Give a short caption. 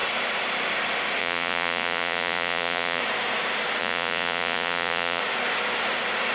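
Diesel locomotive's engine running steadily as the locomotive moves slowly along a station track: a constant, even hum with steady tones throughout.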